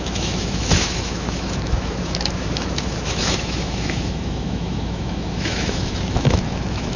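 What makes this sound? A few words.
stream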